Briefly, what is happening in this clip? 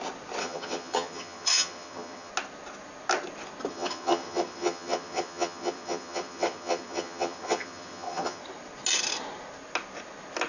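Small screwdriver backing T8 Torx screws out of a steel cover plate: faint, closely repeated small ticks of the bit turning in the screw heads.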